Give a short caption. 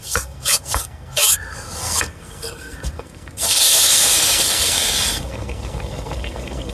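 Cooking sounds: a cleaver striking and scraping a barracuda on a wooden chopping board in sharp clicks and knocks.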